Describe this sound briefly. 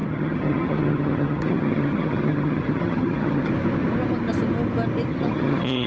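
Steady road and engine noise inside a car's cabin while driving at highway speed.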